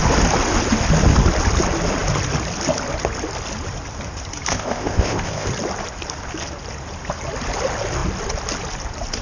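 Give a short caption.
Water swishing around a solo open canoe as it is paddled along a moving creek, with a few sharp knocks. Wind buffets the microphone in gusts that come and go.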